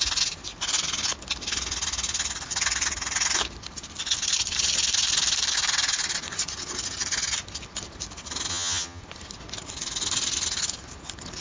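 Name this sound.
rubbing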